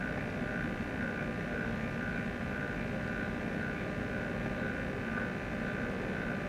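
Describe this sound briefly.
Low steady hiss and hum of a lecture-hall microphone feed.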